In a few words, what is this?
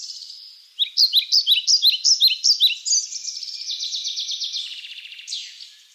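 chirping wildlife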